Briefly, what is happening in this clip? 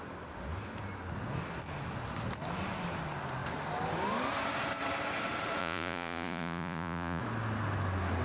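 Several sports-car engines revving and accelerating as cars drive past one after another, their pitch rising and falling.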